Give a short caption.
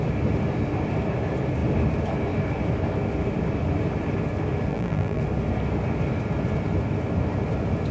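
Steady running noise inside a Mark 4 passenger coach of an InterCity 225 train at speed: a continuous rumble of the wheels on the rails with a faint steady high whine over it.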